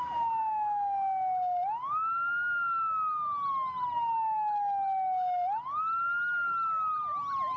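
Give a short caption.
Fire engine sirens.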